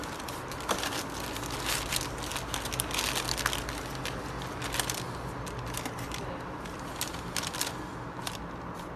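Paper food wrapper around a gimbap roll being unfolded and crinkled by hand: a dense run of crackles that thins out near the end, over a low steady hum.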